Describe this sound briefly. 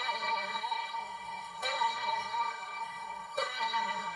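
Seiko 30-day pendulum wall clock ticking.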